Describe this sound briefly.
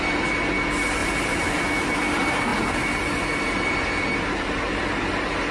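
Steady hum inside a London Underground Northern line carriage standing at a platform.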